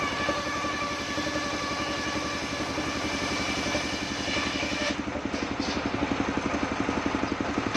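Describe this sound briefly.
Engine-driven circular table saw running steadily while ripping waru-wood planks lengthwise.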